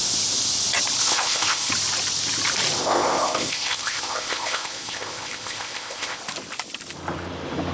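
Oars and oarlocks of a wooden rowing wherry being handled on the water: a sharp click about a second in and a few lighter knocks, then a brief swish of water around three seconds in as the oar blades move.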